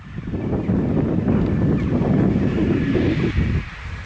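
Wind buffeting the microphone: a low, noisy rumble that starts just after the opening and dies down near the end.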